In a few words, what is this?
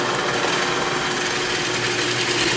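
drill press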